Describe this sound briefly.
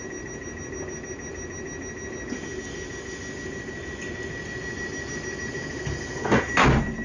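Interior of a Siemens Desiro Class 350 electric multiple unit standing at a platform, with a steady electrical hum.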